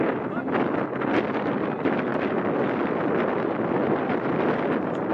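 Steady wind rushing over the microphone outdoors, a continuous noise with a rustling flicker.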